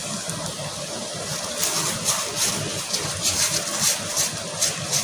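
Ghee sizzling and crackling on a hot tawa as it is spread over a cooking paratha with a spoon; the crackling picks up about one and a half seconds in, after a faint steady hiss.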